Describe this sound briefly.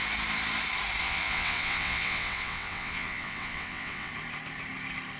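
Small motorcycle engine running on the move.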